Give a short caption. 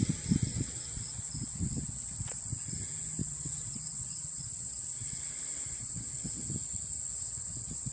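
Steady, high-pitched drone of a late-summer insect chorus from the trees and grass.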